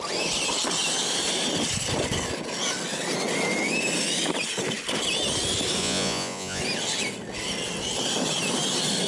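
Two electric R/C monster trucks launch and race on a dirt track, their motors and gears whining over the rush of tyres on dirt. The sound starts suddenly, and the whine rises in pitch as they accelerate.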